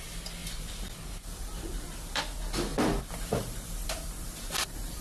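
Several short, sharp metal knocks and clinks, the loudest about two and a half seconds in, as a crankshaft and bearing parts are handled and set into a bare engine crankcase. A low steady hum runs underneath.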